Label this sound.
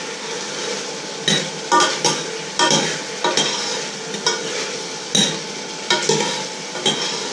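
spoon stirring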